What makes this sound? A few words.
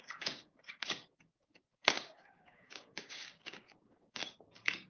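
playing cards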